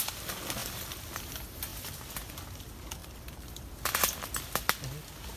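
Dry leaves and brush crackling and twigs snapping as a person pushes through dense undergrowth on foot, with a cluster of sharp snaps about four to four and a half seconds in.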